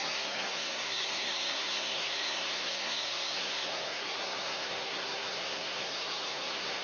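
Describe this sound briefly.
Shelled corn pouring from a grain cart's unloading auger spout into a metal truck box.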